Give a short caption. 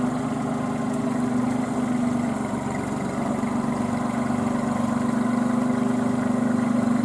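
Kubota B2441 compact tractor's three-cylinder diesel engine running steadily under heavy load as the tractor labours through deep mud on cage wheels.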